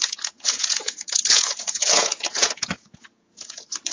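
Crinkling and rustling of a baseball card pack's wrapper and cards handled by hand, in quick irregular strokes with a short pause near the end.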